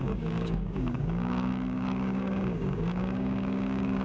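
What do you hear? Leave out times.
Jet ski engine running hard at speed. Its pitch drops briefly and climbs back several times as the throttle is eased off and reopened through the bends.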